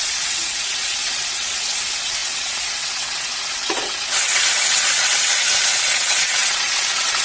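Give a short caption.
Raw jackfruit pieces sizzling as they fry in oil in a kadhai, stirred now and then with a spatula.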